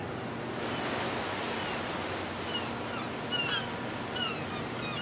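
Sea waves washing with a steady rush that swells a little after the first second. Throughout, birds give many short, high, falling calls.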